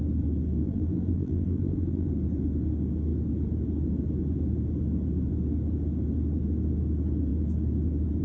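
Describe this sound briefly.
Steady low rumble of jet engines and rushing air inside the cabin of a Southwest Airlines Boeing 737 climbing out after takeoff.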